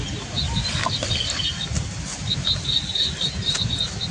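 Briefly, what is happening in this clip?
Forest ambience: short trains of rapid, high chirping that come and go several times, over a steady low rumble.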